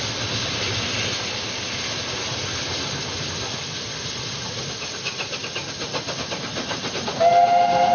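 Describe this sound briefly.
LNER A4 Pacific steam locomotive 60019 'Bittern' running past with its train of coaches.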